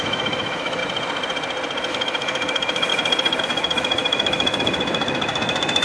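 Diesel locomotive moving slowly, its engine running with a high whine that rises slightly in pitch and grows louder toward the end.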